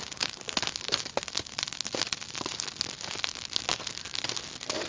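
Burning lump charcoal crackling and popping, with dense quick sharp pops throughout as sparks fly from the embers.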